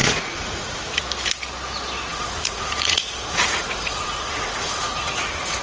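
Paracord being handled and pulled around a trampoline's metal spring triangles, with a few sharp clicks and snaps, the loudest about three seconds in.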